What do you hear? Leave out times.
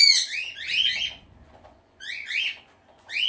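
Pet cockatiels calling.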